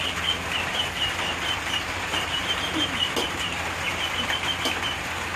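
Insect chirping steadily, a run of short high chirps at about five a second with brief pauses. There is a single sharp click about three and a half seconds in.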